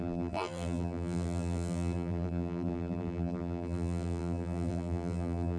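Steady low rumble of a car's cabin with the engine running, with one short voice sound a little over half a second in.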